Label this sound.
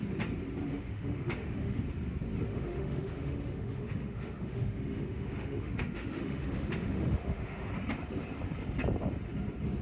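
train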